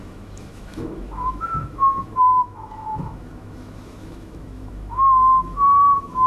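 A person whistling a short tune: two phrases of four or five held notes each, both stepping down in pitch toward their ends, with a pause of about two seconds between them.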